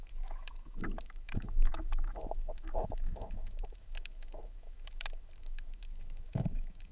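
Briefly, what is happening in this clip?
Underwater ambience heard through the water: scattered clicks and crackles over a low rumble.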